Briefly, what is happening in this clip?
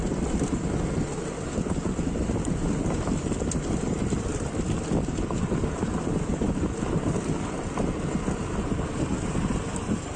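Steady rush of wind buffeting the microphone, with the road and engine noise of a moving vehicle beneath it; the sound starts abruptly and holds steady throughout.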